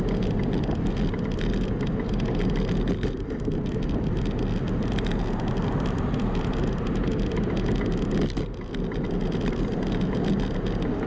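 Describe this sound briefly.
Steady wind rumble buffeting the microphone of a camera riding on a moving bicycle, with road and tyre noise mixed in.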